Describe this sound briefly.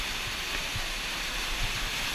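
Steady rush of an underground river flowing over rocks, with irregular low thumps from wading through the water and jostling the camera.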